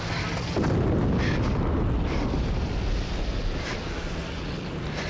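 A deep explosion about half a second in, its rumble dying away slowly over the next few seconds, over a steady low rumble.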